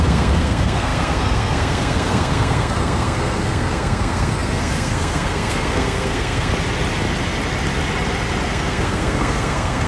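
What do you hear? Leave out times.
Heavy truck's diesel engine running in heavy rain.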